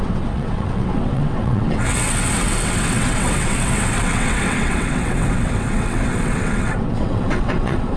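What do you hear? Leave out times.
Bernese Oberland Railway narrow-gauge electric train running on plain adhesion track: a steady low rumble of wheels and motors, with a few sharp clicks.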